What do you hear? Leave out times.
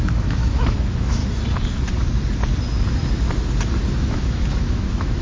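Outdoor ambience on a walk: a steady low rumble, with people's voices in the background, frequent light clicks, and a few faint short high chirps.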